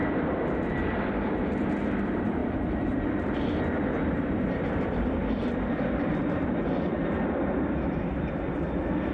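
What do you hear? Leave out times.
Jet engines of a heavy cargo airliner running at high power.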